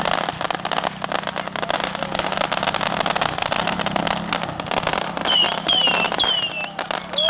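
Fireworks crackling in a rapid, dense stream over a motorcycle engine running steadily. From about five and a half seconds in come several short, high, falling whistles.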